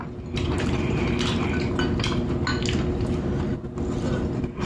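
Eating utensils clinking and scraping against a dish in a run of light, irregular clicks, as the last rice cakes are picked out of the spicy noodle dish.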